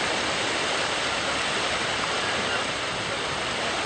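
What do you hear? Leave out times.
Steady rushing noise of wind and sea water.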